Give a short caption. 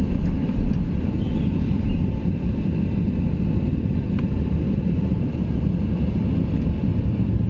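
Vehicle cabin noise while driving: a steady low engine and road rumble heard from inside the cab.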